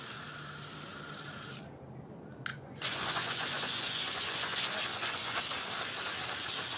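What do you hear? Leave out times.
Garden hose spray nozzle jetting water onto a boiled hog skull on concrete, rinsing off the last of the meat. The spray comes in three bursts of hissing water.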